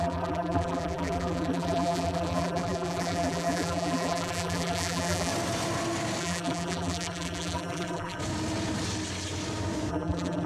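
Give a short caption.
Union Pacific diesel locomotives heading a loaded coal train approach and pass with a steady engine drone.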